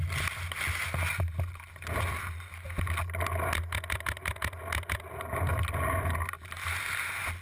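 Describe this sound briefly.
Tall grass rustling and scraping against a camera mounted on a paintball marker's barrel, with a steady low rumble and many short knocks from the gun being handled and moved through the grass.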